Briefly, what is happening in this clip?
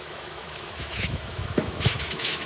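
Hand sanding of body filler on a car's steel body panel with a Dura-Block sanding block and sandpaper: scattered short scraping strokes and knocks.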